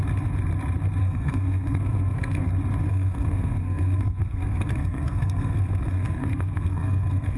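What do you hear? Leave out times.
Steady low rumble of wind and road vibration picked up by a seat-post-mounted GoPro Hero 2 on a moving bicycle.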